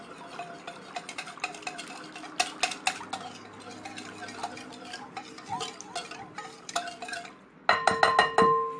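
Wire whisk stirring a thin liquid mixture in a ceramic bowl, with continual light clinking and scraping of the wires against the bowl. About 8 seconds in comes a quick run of louder, sharp clinks that ring, as the whisk is knocked against the bowl.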